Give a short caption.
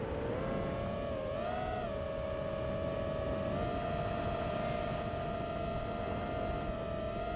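Motors of a 5-inch FPV racing quadcopter (T-Motor F60 III 2750kv with tri-blade 5-inch props) whining steadily in fast, low cruise, over rushing air noise.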